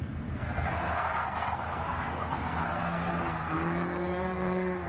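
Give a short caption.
Two small Honda four-cylinder cars, a Civic and a CRX, cornering hard.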